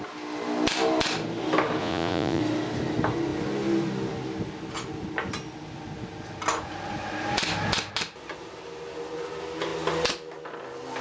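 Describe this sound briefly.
Scattered wooden knocks and clatters as pine pallet-wood pieces and a steel square are handled and set down on the workbench, over a steady hum.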